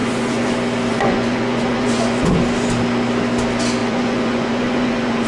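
Harvest Right freeze dryer running with a steady hum while its chamber is precooled. A sharp clack about a second in as a metal tray goes onto a shelf, and a softer thump a second later.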